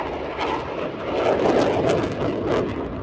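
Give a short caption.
Saab JAS 39 Gripen fighter jet's engine during a display pass, loud and swelling and fading as the jet manoeuvres overhead.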